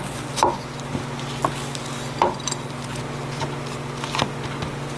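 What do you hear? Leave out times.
A glass bottle is pressed and rolled over a slice of bread on a wooden cutting board, knocking sharply against the board about a dozen times at uneven intervals.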